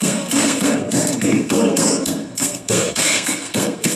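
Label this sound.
frost scraping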